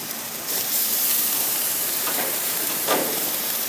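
Shrimp and vegetable skewers sizzling on a hot gas-grill grate as they are laid down: a steady hiss that swells about a second in, with a couple of faint knocks of the metal skewers on the grate.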